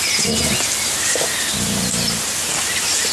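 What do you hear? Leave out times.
Golden retriever puppy and adult dog growling in play over a rope toy: about five short low growls.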